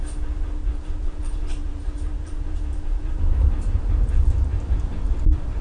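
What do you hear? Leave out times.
Footsteps climbing stairs.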